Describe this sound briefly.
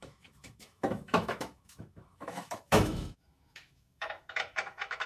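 Irregular knocks, clicks and clatter as an engine hanging from a hoist is shifted by hand into a car's engine bay, the metal parts bumping against each other.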